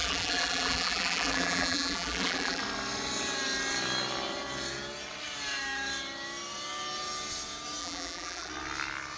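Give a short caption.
Nitro radio-controlled helicopter, a Velocity 50 with a YS 56 glow engine, flying manoeuvres: its engine and rotor whine keeps rising and falling in pitch as it turns, climbs and passes.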